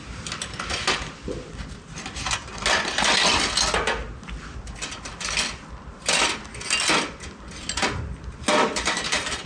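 Steel surgical instruments clinking and rattling against a metal instrument tray: irregular clinks throughout, a busier rattle about two and a half seconds in, and one sharp clack near the end.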